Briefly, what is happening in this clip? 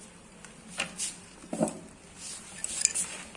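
A few light clinks and knocks of hard household objects being handled while a crocheted cover is laid on a small stand.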